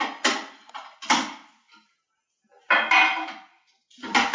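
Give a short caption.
Clanks and rattles of a compound bow and the metal bow press being handled as one bow is lifted off and another set in place.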